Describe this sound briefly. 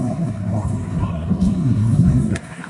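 Indoor futsal play in a sports hall: players running, with short shoe squeaks on the painted floor, a couple of sharp ball strikes and some shouting.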